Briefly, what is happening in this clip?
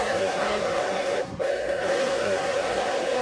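Baldwin 2-10-0 steam locomotive running with a rapid steady beat.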